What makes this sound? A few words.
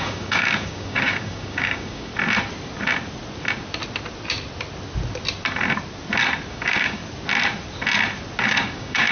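lathe gears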